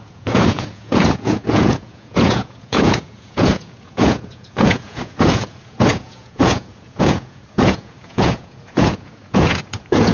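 Marching squad's boots striking a gravel field in unison, an even beat of a little under two steps a second.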